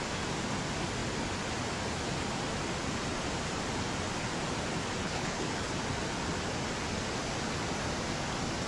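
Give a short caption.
Steady rush of flowing creek water, an even, unbroken noise.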